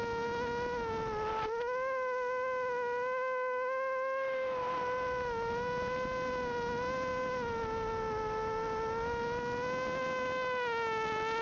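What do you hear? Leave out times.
Quadcopter motors and propellers buzzing in flight: a steady high whine that wavers up and down in pitch with throttle changes, dropping away briefly a few times as the throttle is cut.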